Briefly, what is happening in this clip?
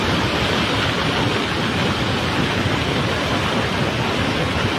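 Fast, muddy floodwater rushing in a flash flood, a steady noise of water.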